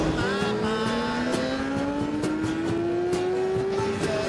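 Motorcycle engine pulling through a gear: about half a second in the pitch drops with an upshift, then climbs steadily as the bike accelerates, with wind noise over it.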